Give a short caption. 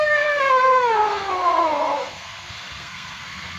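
Young kittens mewing over and over, their cries overlapping, each call starting high and sliding down in pitch.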